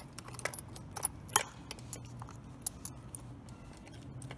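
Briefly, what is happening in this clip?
Saw chain clinking and rattling as it is worked by hand onto the bar and drive sprocket of a Stihl MS 461 chainsaw, engine off.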